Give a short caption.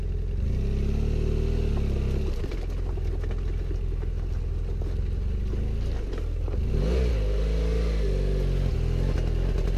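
Adventure motorcycle engine running just after starting.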